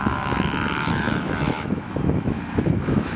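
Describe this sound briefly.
Dirt bike engines running and revving, the pitch rising and falling.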